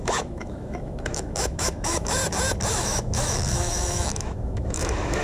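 Keyless chuck of a DeWalt cordless drill ratcheting as it is opened and closed to swap an auger bit for a 1/2-inch step bit: a quick run of clicks.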